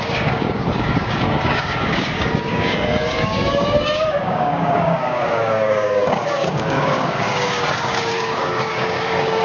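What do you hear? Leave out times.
Engine of a Red Bull Formula One showcar heard from trackside, its note repeatedly climbing and falling in pitch as the car speeds up and slows through the corners.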